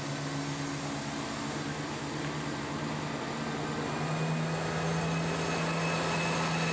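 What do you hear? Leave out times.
Class 170 Turbostar diesel multiple unit idling.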